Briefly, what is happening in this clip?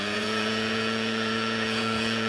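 Small petrol engine of lawn-care power equipment running steadily at high speed.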